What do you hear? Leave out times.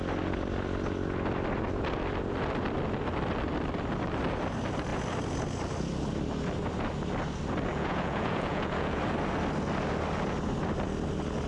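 Yamaha motor scooter engine running while riding at road speed, its pitch rising and falling a little with the throttle, under heavy wind noise on the microphone.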